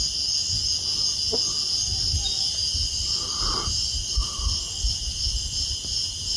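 Steady chorus of night insects, a continuous high-pitched shrilling with a slight pulse, with a few faint low bumps underneath.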